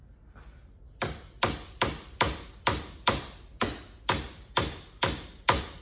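Hammer striking the metal of a Club Car DS golf cart's front suspension: about a dozen sharp, ringing blows, two or three a second, starting about a second in. The blows are tapping the leaf spring bolt through its new bushings.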